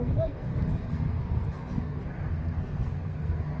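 Steady low rumble of a distant mower's engine running.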